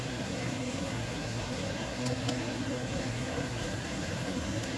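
Pork loin fillets simmering in white wine in a frying pan, under a steady, even mechanical hum like a fan.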